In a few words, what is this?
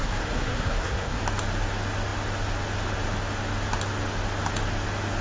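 computer clicks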